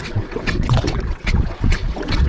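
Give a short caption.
Irregular knocks and clicks aboard a small fishing boat drifting offshore, with water against the hull.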